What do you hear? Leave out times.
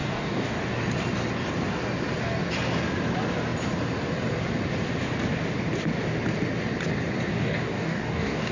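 Steady background murmur of indistinct voices with occasional light ticks and clinks.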